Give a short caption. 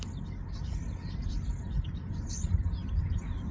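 Small birds chirping.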